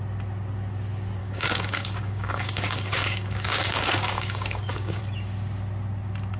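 Baking paper crinkling and rustling under a hand spreading shredded cheddar on a baking tray, in short bursts about one and a half seconds in and again from about two and a half to four seconds in. A steady low hum runs underneath.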